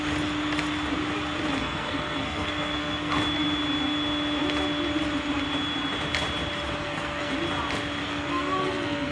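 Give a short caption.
JR East 701-series electric train running, heard from inside the passenger car: a steady electric motor whine over the rushing noise of wheels on track, holding nearly one pitch with only a slight drift.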